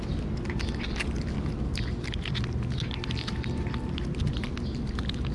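Cat licking and lapping paste from a squeeze tube held at its mouth: a rapid, irregular run of small wet clicks from its tongue and mouth.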